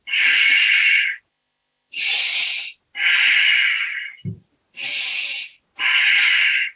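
A woman's slow, deep breathing: three full breaths in and out, evenly paced, with short silences between.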